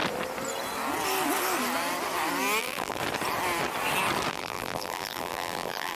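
Vehicle engines revving, with squealing tones that rise and fall in pitch.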